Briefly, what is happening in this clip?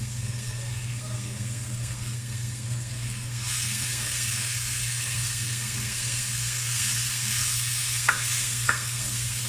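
Onions and tomatoes sizzling in oil in a nonstick wok while a plastic spatula stirs and scrapes them.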